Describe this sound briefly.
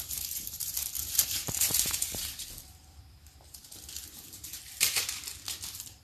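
Maine Coon kittens scuffling over a feather wand toy on a tile floor: faint, irregular rustling with scattered light clicks of claws and paws.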